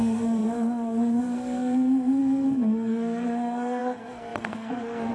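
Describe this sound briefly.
Peugeot rally car's engine held at high revs on a stage run.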